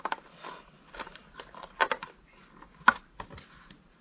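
Light clicks and taps of a small plastic part being handled and fitted by hand onto a small RC crawler's body, with two sharper clicks about two and three seconds in.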